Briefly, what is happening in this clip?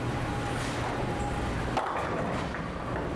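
Bowling alley lanes in play.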